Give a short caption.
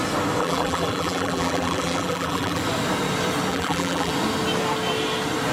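Steady, unbroken street din, an even noisy rumble and hiss with no breaks.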